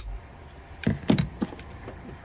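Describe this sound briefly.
Sharp clicks from the stripped frame and parts of a Krytac Maxim 9 gas-blowback airsoft pistol being worked by hand.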